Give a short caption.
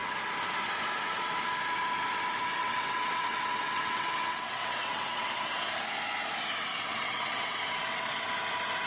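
Massey Ferguson 9895 combine harvester at work threshing wheat: a loud, steady mechanical whine from the machine's drives over the engine.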